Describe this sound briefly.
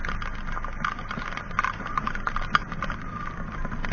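Motorcycle riding through heavy rain: dense pattering of raindrops on the camera over wind and engine noise, with a steady siren tone.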